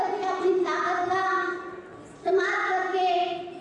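A woman singing solo into a microphone, two long sung phrases with held notes and a short breath between them about one and a half seconds in.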